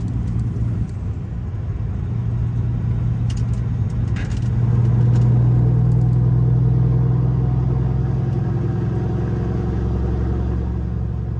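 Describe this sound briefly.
Semi truck's diesel engine running at highway speed: a steady low drone with road noise.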